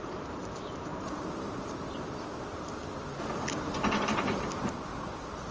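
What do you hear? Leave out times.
Light handling noises from hands on a motorcycle wheel.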